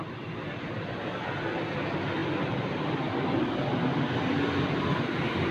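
A motor vehicle's engine running close by, growing steadily louder.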